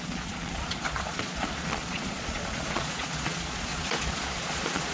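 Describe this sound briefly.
Rain falling.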